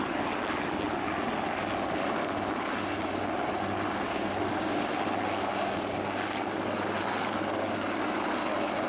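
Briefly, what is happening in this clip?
AH-1Z Viper attack helicopter flying low and coming in to hover near the ground: steady rotor and turbine noise throughout.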